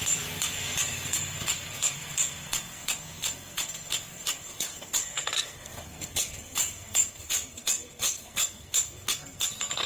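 Hand hammer striking the steel blade of a meat cleaver on a steel post anvil in a steady rhythm of about three blows a second, each a sharp metallic ring, over a low steady hum.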